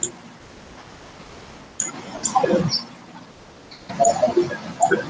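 Light, scattered clicks and taps of a stylus on a pen tablet while writing, with a stretch of near quiet between about half a second and one and a half seconds in.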